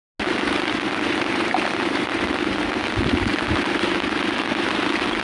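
Heavy rain falling steadily, a dense hiss with many small raindrop taps close by. It comes in after a split second of silence at the start.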